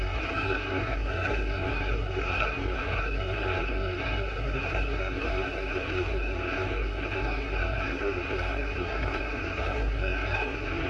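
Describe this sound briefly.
Pulling tractor's engine idling steadily, close to the microphone, with no revving.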